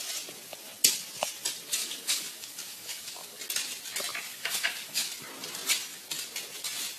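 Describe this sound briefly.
Cats' claws clicking and scrabbling on a hardwood floor as two cats wrestle, heard as irregular light ticks and scratches.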